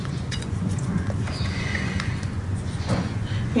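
Low steady background hum with a few faint clicks. A woman's voice starts just before the end.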